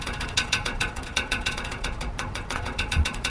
Piatkowo district, Marysienki alotments - rain drum roll
rain drops going down and hitting the bottom of the drainpipe after heavy storm. owner of the place rummaging in the garage.
województwo wielkopolskie, Polska, European Union, May 2013